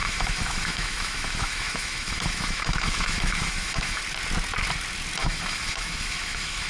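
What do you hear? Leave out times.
Riding a road bicycle on a paved lane: steady tyre and road rumble with some wind hiss, broken by frequent irregular sharp clicks and rattles.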